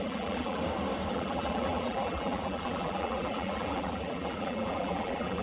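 Steady running noise of a stationary diesel rail vehicle: an even rumble and hum that stays unchanged throughout.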